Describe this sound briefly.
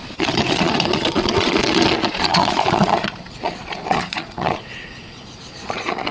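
Hand-handling noise on the RC car's plastic parts and wiring.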